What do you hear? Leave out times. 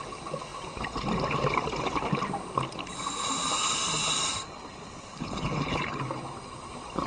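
Scuba diver breathing through a regulator underwater: bubbling exhalations.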